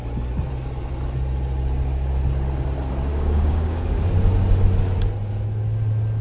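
A motorboat engine running with a steady low drone. Two faint ticks come in the last couple of seconds.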